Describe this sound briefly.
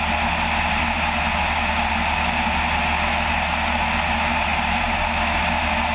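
Small aircraft's engine running steadily in flight: a constant loud drone with a low hum, unchanging in pitch and level.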